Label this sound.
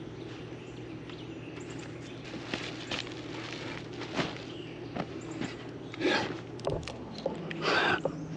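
fabric cover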